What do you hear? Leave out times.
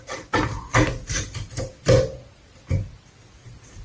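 Plastic ribbon cable and connector handled against a hard drive's circuit board.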